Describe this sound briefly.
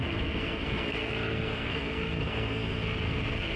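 A small motorboat running steadily under way, its engine a constant hum beneath wind buffeting the microphone and water rushing past the hull.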